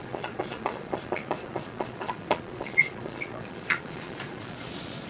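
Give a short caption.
Dry-erase marker writing on a whiteboard: a string of light taps and short squeaks as the letters are drawn.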